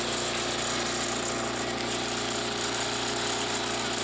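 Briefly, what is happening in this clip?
Truck-mounted multi-blade chopper-shredder grinder running steadily, its steel blades shredding organic material.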